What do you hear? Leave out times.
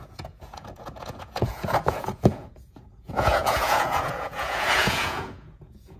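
Hands handling and unpacking a toy dart blaster's cardboard-and-plastic box.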